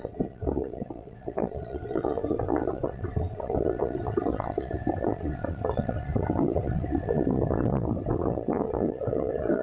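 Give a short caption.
Komatsu hydraulic excavator running under load, heard from inside the cab: a steady low engine rumble with hydraulic whine and irregular knocks and scrapes as the bucket trims and scoops soil on a slope.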